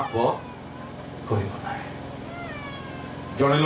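A man preaching in Odia into a handheld microphone, his voice amplified. He breaks off for about three seconds in the middle, leaving only faint background sound, then resumes.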